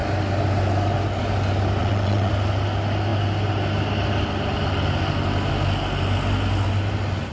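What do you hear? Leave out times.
Diesel engines of loaded Hino 500 trucks pulling up a hill.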